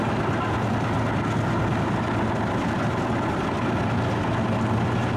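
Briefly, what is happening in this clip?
Lippel RAPTOR 900 mobile wood chipper running steadily under load: its 318 hp diesel engine drones while the cutting system grinds recycled wood and pallets into chips.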